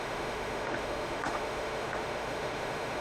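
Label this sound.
circuit board handling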